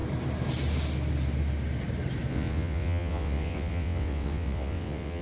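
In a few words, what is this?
commuter train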